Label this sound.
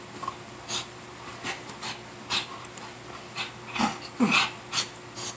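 dog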